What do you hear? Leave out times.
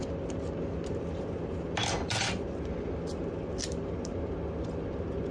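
Small clicks and taps of phone parts and tools being handled during a battery swap.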